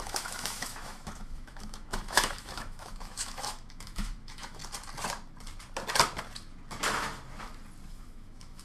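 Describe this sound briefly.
Hockey card blaster box and its card packs being torn open by hand: wrappers crinkling and tearing in irregular bursts.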